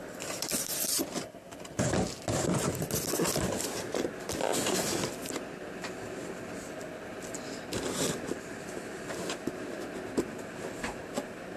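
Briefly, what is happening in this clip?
Camera handling noise.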